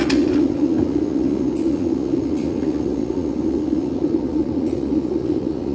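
Steady low kitchen hum beside a lit gas burner, with a sharp tap just after the start as an egg is cracked against the pot, and a few faint clicks later, including the hob knob being turned.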